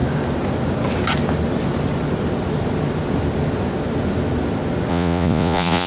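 Propane room heater running, a steady low hum, with a light click about a second in and another faint one near the end.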